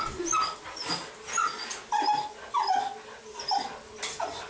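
English cocker spaniels whining and yelping in short, high cries that come about every half second, some of them falling in pitch. The dogs are whining with excitement at a large fish swimming in the bathtub that they cannot reach.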